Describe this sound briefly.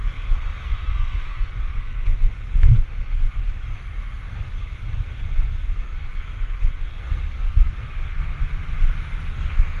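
Wind buffeting the microphone of a camera riding on a moving vehicle, a steady low rumble over a road hiss, with a few sharp knocks from bumps.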